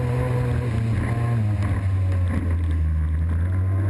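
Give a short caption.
Racing boat engine running at high revs, with water rushing past.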